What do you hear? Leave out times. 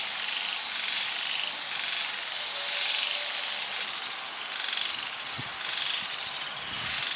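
Outdoor night ambience.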